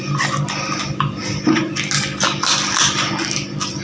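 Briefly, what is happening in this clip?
Kitchen scissors snipping through a catfish's belly, with wet handling of the fish.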